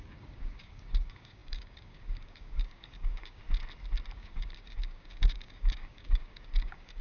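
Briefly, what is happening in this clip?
A person's footsteps walking through knee-high wet pasture grass, heard from a body-worn camera.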